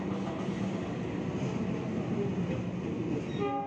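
Long-distance passenger train (KA Gajayana) arriving on the adjacent track, a steady loud rumble and rattle of its wheels and coaches. A short pitched sound comes in near the end.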